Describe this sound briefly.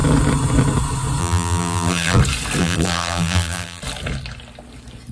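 A pot of vegetable broth bubbling steadily at the boil.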